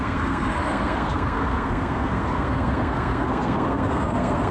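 Steady low outdoor background rumble with a single sharp click near the end.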